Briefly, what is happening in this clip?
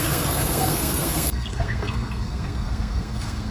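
Food sizzling steadily in a cast stovetop waffle pan over a gas burner, with a few sharp clicks and knocks as the hinged pan is handled.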